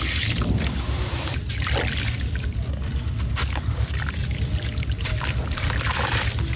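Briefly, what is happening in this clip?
Muddy water sloshing and trickling in a plastic tub as a wet sand-cement chunk is swished, lifted out and left dripping. Grit rubbed off the chunk patters back into the water. Small sharp splashes come throughout.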